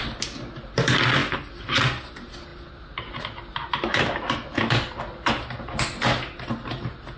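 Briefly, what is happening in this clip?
Hard plastic toy bridge and track pieces being fitted together by hand: irregular plastic clicks and clacks.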